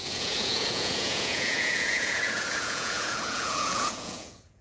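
Damo Fireworks 'Angry Birds' sound cracker, a ground fountain, spraying sparks with a loud hiss and a siren-like whistle that slides down in pitch. It cuts off about four and a half seconds in.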